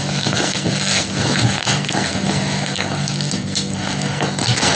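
Speaker box packaging being handled: crinkling and crackling with scattered small clicks, and a sharper click nearly two seconds in.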